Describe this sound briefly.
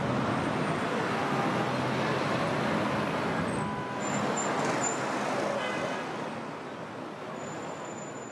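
Steady roar of heavy road traffic: cars, vans and motor scooters running in dense city traffic.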